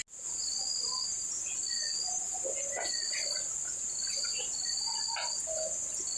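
Steady high-pitched drone of insects such as crickets or cicadas, with short chirps repeating about once a second over it. The sound drops out for an instant just under half a second in.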